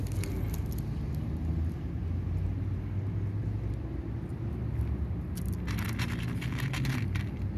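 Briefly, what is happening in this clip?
A cat crunching dry kibble from a plastic plate.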